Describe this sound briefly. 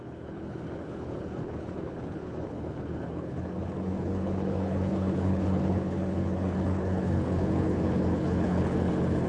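Airboat's engine and large air propeller running at speed.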